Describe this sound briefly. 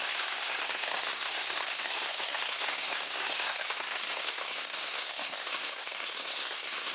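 Fox Fireworks Tres Amigos ground fountains spraying with a steady hiss and crackle.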